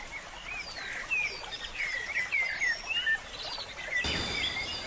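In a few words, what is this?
bird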